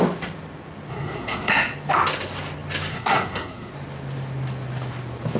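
Several knocks and clatters of kitchen items being handled while a Magic Bullet blender is fetched: one at the start, two close together about one and a half seconds in, and one more a second later. A faint steady low hum lies under them.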